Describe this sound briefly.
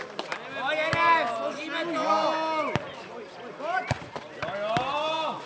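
Players shouting and calling to each other during a nohejbal rally, broken by several sharp knocks of the ball being kicked and bouncing on the clay court.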